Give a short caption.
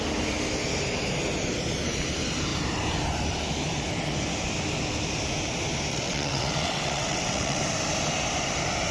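Jet airliner engines running, a steady rush with a low hum.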